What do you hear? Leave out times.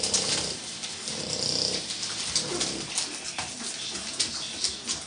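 Puppies suckling from their mother: a steady run of wet smacking clicks.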